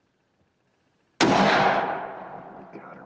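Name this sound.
rifle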